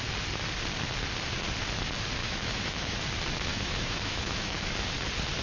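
Steady hiss of soundtrack background noise, with no other sound.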